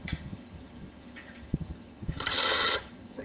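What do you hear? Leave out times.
Electric arc welding on a steel trailer frame.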